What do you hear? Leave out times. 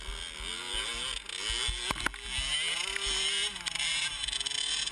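Dirt bike engine heard from a camera on the bike, revving up and down as it rides a motocross track.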